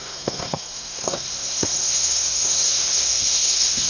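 Live steam hissing from a Mamod Double Fairlie model locomotive's cylinder, which has lost its end cap so steam escapes from the open end. The hiss grows louder over the first two seconds and then holds steady, with a few faint clicks in the first two seconds.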